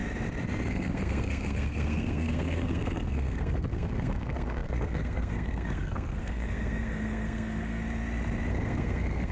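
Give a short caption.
Motorcycle engine running under way on a cobbled road, its pitch falling and climbing again several times as the bike slows into and pulls out of hairpin bends.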